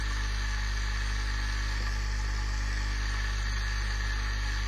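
Home-built Muller-type motor generator (RomeroUK replica) spinning at steady speed: a constant low hum with a thin high tone above it. It is running under load, feeding current through a load resistor back to its battery.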